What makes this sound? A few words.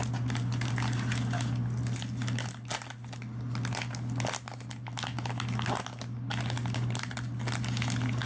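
snack wrapper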